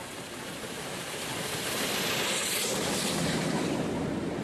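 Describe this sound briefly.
LNER A4 three-cylinder Pacific steam locomotive 60019 Bittern passing beneath at speed.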